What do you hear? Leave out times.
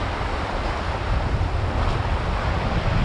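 Ocean waves breaking and washing over a flat rock shelf, with wind buffeting the microphone as a low rumble.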